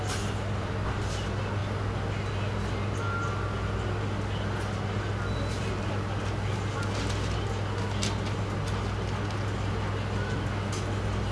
Cianjin District, Kaohsiung - In convenience stores
In convenience stores, Sony PCM D50
高雄市 (Kaohsiung City), 中華民國, 5 April 2012